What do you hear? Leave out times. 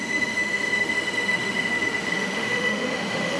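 London Overground Class 378 electric train pulling away and accelerating, its traction motors whining with a slowly rising pitch.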